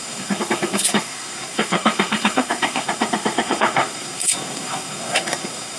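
Hand-held wire stripping tool working on a fan motor's wire leads: a sharp snap about half a second in, then a quick run of clicks, about nine a second, for two seconds, then another sharp snap.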